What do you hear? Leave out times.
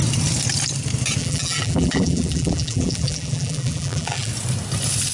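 Spices sautéing in hot oil in a pan, sizzling steadily while a utensil stirs them.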